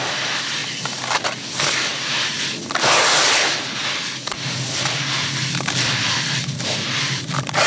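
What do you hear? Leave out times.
Hands scooping, squeezing and crumbling coarse dry gritty sand in a plastic tub, letting it pour back down.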